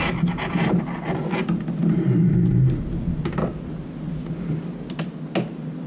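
Test leads and their clips being handled at a bench power supply's output terminals: scratchy rustling and scraping for the first few seconds, then a few separate light clicks.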